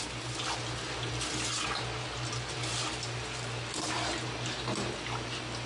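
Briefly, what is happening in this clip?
A cooking utensil knocking against a metal pot while dry spaghetti is pushed down into hot water and stirred, with the water bubbling faintly. The knocks come irregularly.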